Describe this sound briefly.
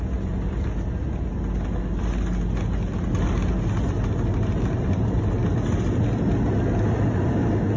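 Airbus A319 cabin noise.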